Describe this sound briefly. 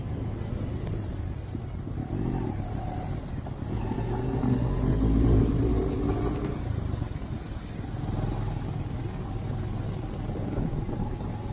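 Motorcycle engine running steadily while riding.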